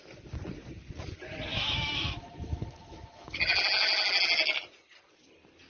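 Goats bleating: two quavering bleats, a shorter one about a second in and a louder, longer one about three and a half seconds in.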